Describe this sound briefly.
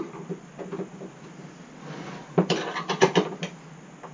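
Scattered metal clicks and clinks of a wrench tightening locking nuts onto the through-bolts of a bed lift kit's lower gas-strut bracket.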